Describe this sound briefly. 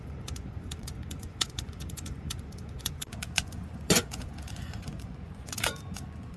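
Wood fire crackling and popping in a small titanium tent stove, with water poured from a bottle into a kettle on the stove top.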